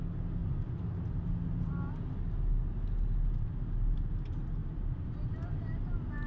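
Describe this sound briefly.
A car's engine and road noise heard from inside the cabin while driving at speed, the engine note shifting up and down with the revs.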